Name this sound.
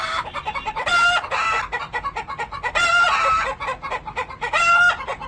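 chicken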